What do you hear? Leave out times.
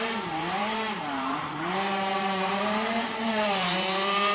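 Two-stroke engine of a Rieju MRT fitted with a 90 cc kit and a 28 mm PWK carburettor.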